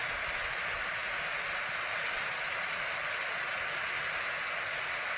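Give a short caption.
A ring of firework fountains spraying sparks around a lancework heart set piece, making a steady hiss.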